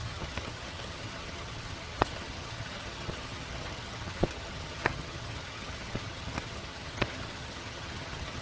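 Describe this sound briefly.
Steady hiss with a low hum underneath and scattered sharp clicks and pops: the noise floor of a silent newsreel transfer that has no soundtrack.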